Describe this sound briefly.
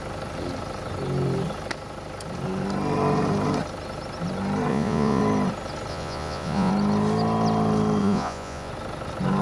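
Marchigiana bull bellowing over and over.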